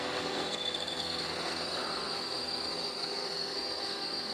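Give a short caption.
CNC router spindle milling a stone slab with a small cutter: a steady high whine from the spindle over a grinding cut.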